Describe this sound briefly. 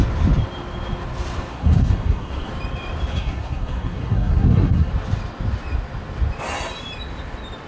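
Diesel genset switcher locomotive moving a covered hopper car: a heavy low rumble of engine and rolling wheels that fades, with faint wheel squeal.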